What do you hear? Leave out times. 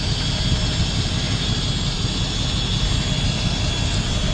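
Engine of a loaded dual-rear-wheel dump truck running as the truck moves slowly over dirt, a steady low drone.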